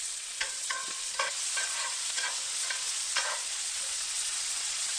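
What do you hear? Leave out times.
Hot oil sizzling loudly in cast-iron skillets as fiddleheads sauté and breaded pike fries. Metal tongs click and scrape against the pan while the food is turned.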